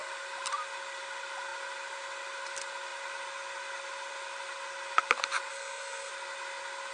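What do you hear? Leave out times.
A steady machine-like hum runs throughout, with scattered small clicks and taps.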